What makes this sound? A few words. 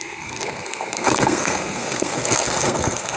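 handling noise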